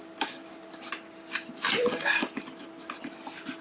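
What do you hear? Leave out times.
Thin plastic hockey mask being pushed and adjusted over a latex mask by hand: scattered plastic clicks, taps and rustles.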